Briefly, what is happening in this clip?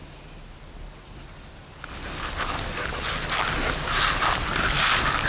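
Dogs playing together on grass: irregular dog vocal sounds and scuffling.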